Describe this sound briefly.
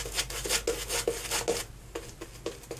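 Parker semi-slant double-edge safety razor shaving a lathered scalp.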